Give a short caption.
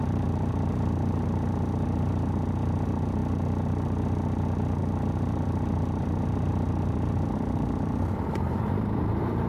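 Detroit Diesel Series 60 inline-six diesel of an MCI D4500 coach, heard from on board, running steadily at low speed.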